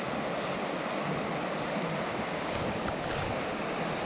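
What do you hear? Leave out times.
River water rushing steadily over rocks, an even hiss with no breaks.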